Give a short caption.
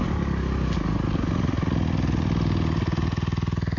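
Dirt bike engine revving up and down as it is ridden along a woodland trail, the pitch rising and falling with the throttle.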